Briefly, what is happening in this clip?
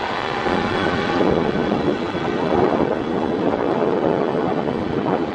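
Pier tram running along its track.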